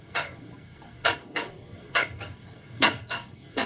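Dry-erase marker drawing short strokes on a whiteboard, marking plus signs: a string of brief taps and scratches at uneven spacing, about two a second.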